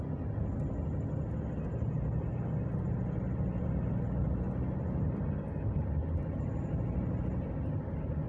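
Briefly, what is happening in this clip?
Car driving, heard from inside the cabin.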